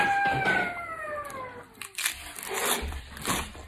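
Crunching bites and chewing of crisp lettuce leaf wrapped around soy-marinated shrimp and salmon. A high whine falls steadily in pitch over the first two seconds or so.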